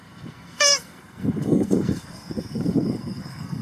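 A dog's noise-making toy gives one short high squeak about a second in as it is thrown. Low, muffled rumbling noise follows.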